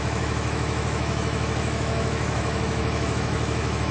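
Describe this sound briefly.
Movable scrap car baler's power unit running steadily while its grapple arm handles a car shell.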